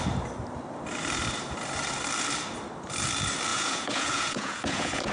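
A rope-rigged backyard tree being felled: rasping bursts about a second long, then a run of sharp cracks and clicks in the last two seconds, shortly before the tree comes down.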